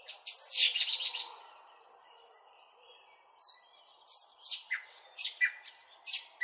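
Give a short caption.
Small birds chirping and trilling in quick, overlapping calls.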